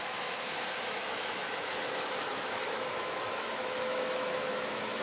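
Loaded Volvo semi truck, about 81,000 pounds, driving slowly through a soft muddy field, its diesel engine pulling steadily under load as it passes close by. Its tires, let down to 30 PSI, roll through the dirt and stubble.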